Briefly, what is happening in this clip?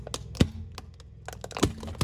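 A car tyre rolling over and crushing plastic toys and bottles: several bursts of rapid, sharp cracks and snaps of breaking plastic, with a low steady rumble from the car between the bursts.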